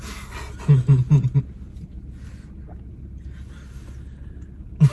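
A woman's short bursts of stifled giggling, about a second in and again near the end, over the low steady rumble of a car's cabin.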